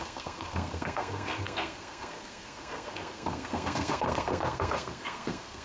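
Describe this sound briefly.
Kittens' paws tapping and thudding on a wooden floor as they run and tussle: a scatter of quick taps and knocks.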